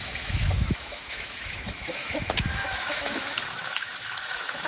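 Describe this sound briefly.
Chickens clucking softly in short calls.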